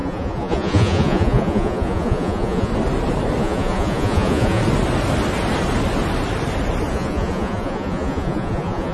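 Storm wind rushing over the microphone and heavy seas breaking around a tanker's bow. The noise swells about half a second in and stays loud.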